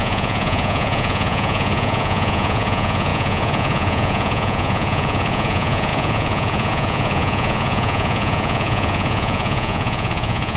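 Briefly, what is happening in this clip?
Portable engine-driven rice thresher running loudly and steadily under load, its engine and threshing drum working as rice stalks are fed in.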